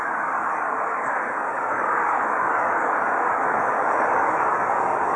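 Steady rushing road noise of a passing vehicle, swelling gradually over several seconds.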